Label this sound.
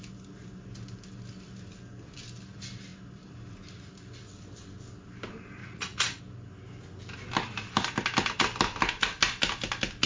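knife chopping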